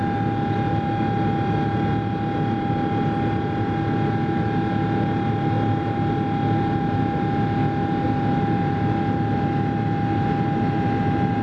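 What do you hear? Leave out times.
Boeing 777-300 turbofan engines and airflow heard from inside the cabin over the wing during climb-out: a steady loud rush with a fan whine.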